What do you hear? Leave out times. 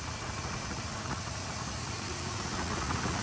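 Motorboat engine running under way, with wind and water rushing.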